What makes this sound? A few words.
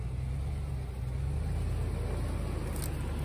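car engine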